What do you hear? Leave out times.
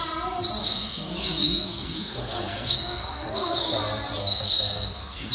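Buddhist monks chanting in low voices.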